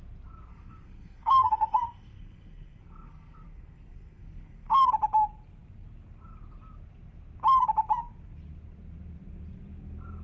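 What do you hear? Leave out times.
Zebra dove (perkutut) cooing.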